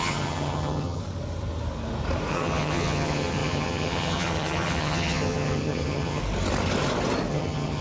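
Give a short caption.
Diesel engines running: an Eicher tractor towing a trolley goes by.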